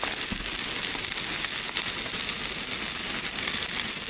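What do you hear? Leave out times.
Burger patties sizzling steadily in oil in a frying pan over a small gas camping stove.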